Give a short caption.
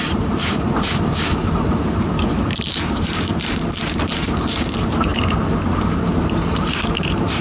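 Aerosol can of matte black spray paint hissing in many short spurts.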